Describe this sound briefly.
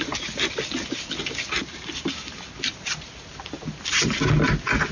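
Scattered small clicks, taps and scrapes of metal parts being handled and fitted as a vintage Kismet double-barrel foot pump is reassembled, with the rustle of gloved hands. The clicks crowd together in a couple of busy spells, with quieter gaps between.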